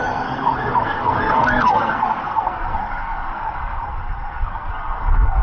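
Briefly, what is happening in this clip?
Police car sirens wailing in slow rising and falling sweeps as the cars pass.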